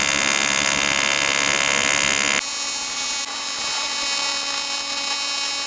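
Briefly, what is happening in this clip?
AC TIG welding arc on thin cast aluminum.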